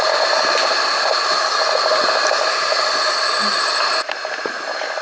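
Night-time Amazon rainforest insect chorus: several steady high-pitched buzzing tones layered over a continuous hiss, with faint scattered ticks. About four seconds in there is a sharp click, after which the chorus is quieter and the highest tone is gone.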